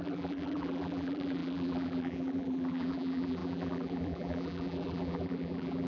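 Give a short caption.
Sport motorcycle running at speed on a motorway: a heavy rush of wind noise with the engine's steady tone under it.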